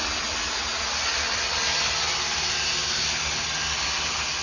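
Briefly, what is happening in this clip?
Circular saw running and cutting across a flooring plank: a steady motor whine under the rasp of the blade through the board.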